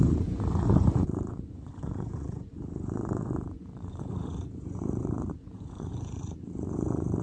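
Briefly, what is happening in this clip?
A long-haired grey domestic cat purring, the purr swelling and fading with each breath in and out.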